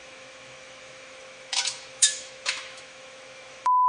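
Three sharp metallic clinks of small steel parts being handled at a boring and surfacing mill's spindle during a tooling changeover, over a steady electrical hum. Near the end a loud, steady 1 kHz test tone cuts in abruptly.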